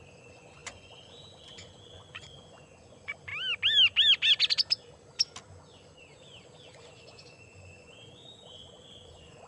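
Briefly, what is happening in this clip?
Chestnut-capped babbler (kaso-kaso) singing.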